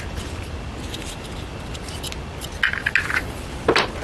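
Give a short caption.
Hard plastic control knobs clicking and knocking as they are handled and pushed onto the valve stems of a propane camp stove.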